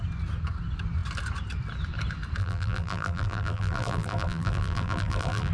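Irregular clicks and rattles of a heat pump's defrost control board and its wires being handled in the outdoor unit's control panel, growing busier about a second in, over a low steady hum.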